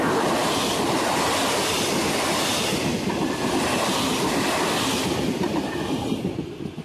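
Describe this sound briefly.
A passenger express hauled by a ČD class 362 electric locomotive passes at speed.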